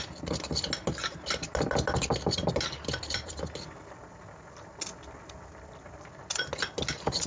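Cutlery clinking and scraping against a bowl while a soft mixture is stirred and mashed: quick, irregular clicks for about four seconds, a pause, then a few more clinks near the end.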